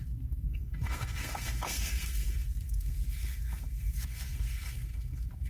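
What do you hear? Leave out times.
A person chewing a mouthful of burger close to the microphone.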